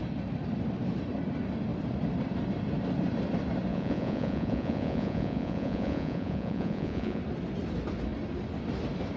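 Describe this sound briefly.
Freight train cars rolling steadily past: a continuous rumble of steel wheels on the rails, with faint repeated clicks.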